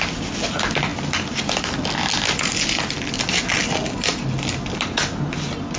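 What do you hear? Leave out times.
A thin plastic grocery bag crinkling and rustling in irregular crackles as groceries, including a bag of sugar, are handled and lifted out.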